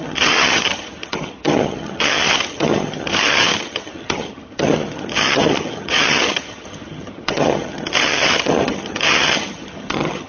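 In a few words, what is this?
fireworks cake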